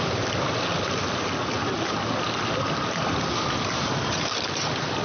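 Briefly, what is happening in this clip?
Steady wind blowing across the microphone on a lakeshore, with water sounds and a few faint knocks mixed in.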